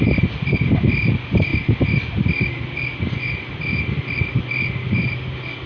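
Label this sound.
cricket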